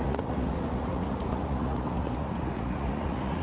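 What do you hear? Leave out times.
Road traffic on a city street: motor vehicles passing close by, swelling and fading several times as they go past, over a steady low rumble.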